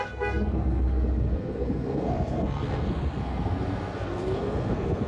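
A convoy of cars driving past, with engine and tyre noise and wind on the microphone. Two quick toots of a car horn sound right at the start.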